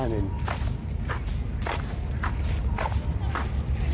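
Footsteps of a person walking at a steady pace, a little under two steps a second.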